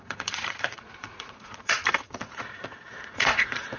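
Thick plastic half-page lifter being snapped onto the metal discs of a discbound planner: a run of small plastic clicks, with two sharper snaps about two and three and a half seconds in.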